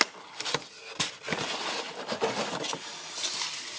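Cardboard packaging being handled: a few sharp taps and clicks, then a continuous scraping rustle as the light bar and its cardboard insert are moved in the box.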